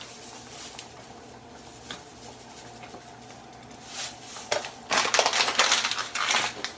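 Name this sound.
paper bag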